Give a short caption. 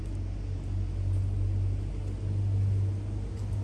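City street traffic: a steady low rumble.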